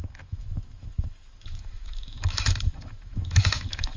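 Airsoft rifle fired in two short rapid bursts, about a second apart, the second the louder. Low knocks of movement and gear handling come throughout.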